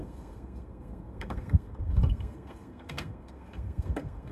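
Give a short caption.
Irregular sharp clicks and a few dull clunks from a uPVC door's lock mechanism and lever handle being worked by hand.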